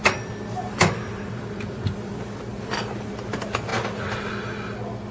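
Buttons on a cell phone's keypad pressed by hand. There are two sharp clicks about a second apart near the start, then a few fainter ticks, over a steady low hum.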